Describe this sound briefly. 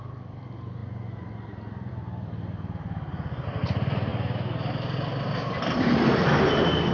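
Road traffic passing close by: several vehicles go by one after another, each swelling and fading.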